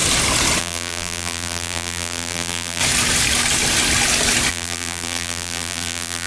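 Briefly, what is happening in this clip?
Small garden pond waterfall trickling and splashing steadily over rocks into the pond, with a faint steady low hum underneath.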